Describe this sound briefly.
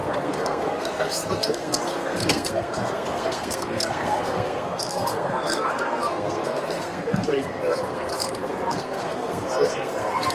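Casino table ambience: a steady murmur of background voices, with scattered light clicks and taps as playing cards and clay chips are gathered up and new cards are dealt.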